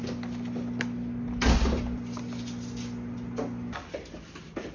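Clear plastic clamshell fruit container being opened and handled, with one sharp plastic crackle about one and a half seconds in and a few lighter clicks after it, over a steady low hum.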